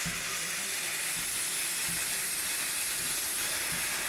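Steady hiss of steam escaping low at the front of 0-8-0 steam locomotive 414.096, around its cylinders.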